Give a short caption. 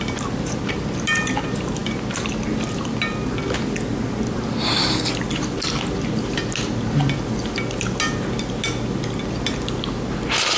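A person chewing black bean sauce noodles close to the microphone.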